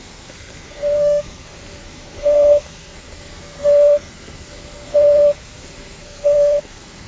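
Sputnik satellite radio beeps from a modified recording: six short beeps at one steady pitch, about one and a half seconds apart, over steady radio hiss that cuts off suddenly.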